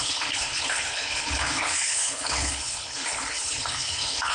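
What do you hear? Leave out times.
Thin potato slices deep-frying in hot oil in a wok: a steady sizzling hiss as the moisture in the freshly added raw slices boils off.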